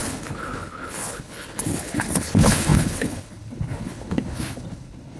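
Handling noise from a hand-held recording device, with rustling and fumbling and irregular clicks as an OBD2 code reader and its cable are handled in a car. There is a sharp knock about two and a half seconds in.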